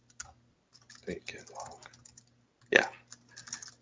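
Laptop keyboard being typed on: a run of scattered key clicks as terminal commands are entered, with a brief spoken "yeah" near the end.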